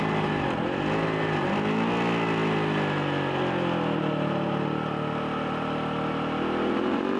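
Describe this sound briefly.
KTM 690 Duke R's single-cylinder engine, breathing through an Akrapovic slip-on with the cat removed, accelerating hard through the gears with quick-shifted upshifts: the pitch climbs and drops a step at each shift.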